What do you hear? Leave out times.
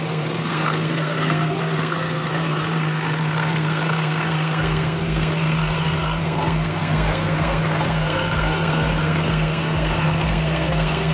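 Electric scroll saw running and cutting a thin wooden blank: a steady motor hum under the rasp of the reciprocating blade.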